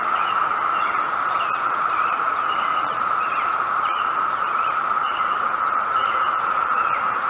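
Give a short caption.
Chorus of 17-year periodical cicadas droning steadily at one pitch, with many short bird chirps scattered over it.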